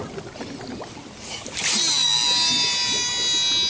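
A rod swish about two seconds in, followed by the whine of the fishing reel's spool as line pays out on a cast. The whine holds steady for about two seconds and fades as it ends.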